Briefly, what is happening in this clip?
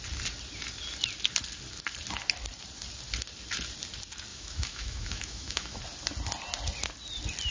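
Frogs roasting on stick skewers over wood embers, the fire crackling and popping in rapid, irregular snaps.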